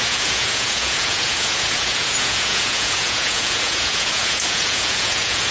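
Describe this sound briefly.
Steady rainfall, an even hiss.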